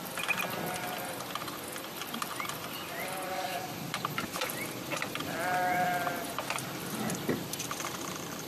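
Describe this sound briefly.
One-handed bar clamps being fitted and squeezed tight on a freshly glued wooden box: a string of sharp clicks from the clamp triggers and several short squeaks.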